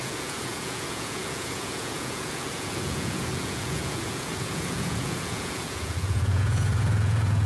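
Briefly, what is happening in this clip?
Heavy rain pouring down in a steady hiss.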